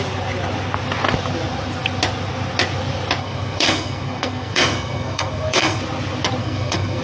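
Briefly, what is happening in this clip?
Small hammer tapping the metal crimp tabs of a car radiator's header down over its plastic tank, re-closing the seam on fresh sealant.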